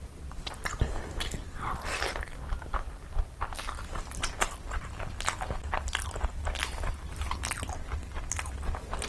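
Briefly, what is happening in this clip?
Close-miked chewing of a mouthful of rice and chicken curry eaten by hand: a dense, irregular run of wet smacks and mouth clicks, over a steady low hum.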